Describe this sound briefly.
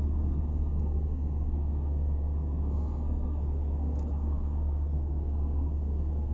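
Steady road and engine noise inside a car cruising on a motorway.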